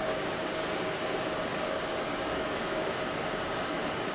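Steady fan-like noise with a constant mid-pitched hum from a running 1000 W ZVS induction heater rig and its water cooling, heating sheet steel in a pancake coil.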